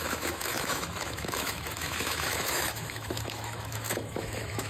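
Crumpled brown kraft packing paper crinkling and rustling as hands pull it out of a gift box, in a continuous run of crackles with one sharper crackle near the end.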